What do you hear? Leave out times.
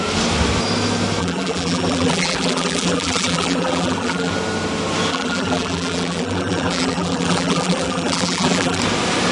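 John Deere tracked excavator's diesel engine running steadily under load with a wavering whine, while its bucket tears at a brick wall.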